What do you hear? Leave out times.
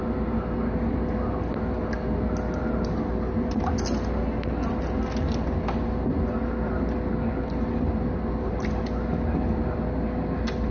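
Aquarium filter running with water churning and bubbling, and scattered clicks and splashes as a turtle scrabbles and paddles against a floating basking dock.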